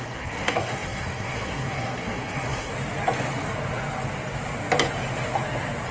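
Noodles and vegetables being stir-fried in a wok with a wooden spatula: a steady sizzling hiss over a low hum, with a few sharp knocks of the spatula against the pan, the loudest about five seconds in.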